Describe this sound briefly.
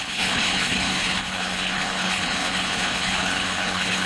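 Cessna O-2A's twin piston engines, front and rear, running hard as the aircraft lifts off and climbs out, heard under heavy wind rush at a wing-mounted camera. A steady low drone.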